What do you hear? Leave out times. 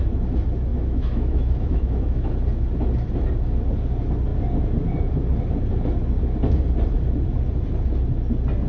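JR West 103 series electric train running, heard from inside a MoHa 102 motor car: a steady low rumble of wheels on rail with sharp clacks now and then from the rail joints.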